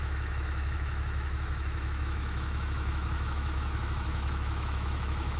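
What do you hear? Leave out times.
An engine idling: a steady, even low hum with a faint hiss above it.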